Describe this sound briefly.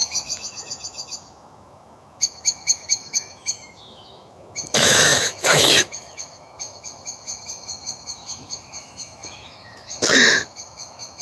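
A man crying, with a few loud, sharp sobbing breaths spread through.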